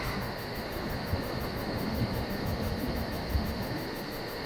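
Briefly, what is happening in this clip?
Many short bird calls coming in loose clusters, over a steady high-pitched insect drone.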